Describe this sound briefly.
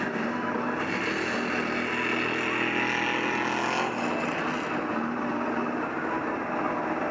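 Sherp ATV's diesel engine and drivetrain running steadily under load as it crawls across deep mud, heard from on board.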